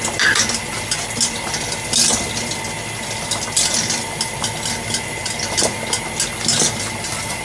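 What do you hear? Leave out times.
Small clicks and taps of food pieces and fingers on a ceramic plate as a dish is put together, over a steady electrical hum.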